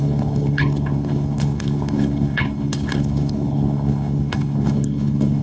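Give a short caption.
A steady low hum with a few sharp metal clinks and clanks.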